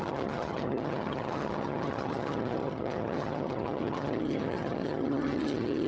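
Off-road desert race buggy's engine running hard as it slides through a dirt turn, its note climbing in steps over the last two seconds as it accelerates away.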